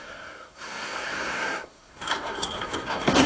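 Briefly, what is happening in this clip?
Old diesel tractor engines being cranked and started in the cold, in several short clips cut together, with a petrol blowtorch used to preheat the engine.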